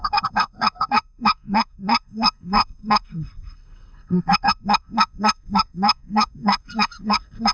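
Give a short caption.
Specklebelly (greater white-fronted) goose calls: short, high yelps with a few scattered calls first.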